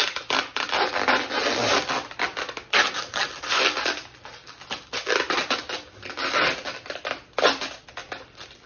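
Crinkly plastic and paper packaging being handled and squeezed while packing tape is wound around it, with irregular rustles and scrapes.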